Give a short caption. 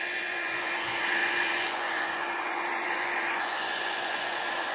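Revlon 500-watt styling-brush hair dryer blowing steadily, a rush of air with a steady motor hum, shifting a little as it is moved close over the ink.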